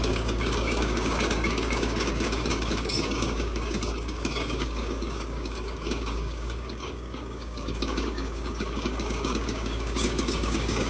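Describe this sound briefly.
Komatsu PC60-7 mini excavator's diesel engine running steadily.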